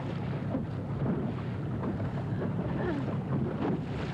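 Steady wind noise on the microphone over the rush of water around a moving boat on open water.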